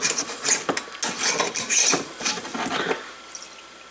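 Metal screw-on lid being twisted onto a glass mason jar: a run of small rasping scrapes and clicks that stops about three seconds in.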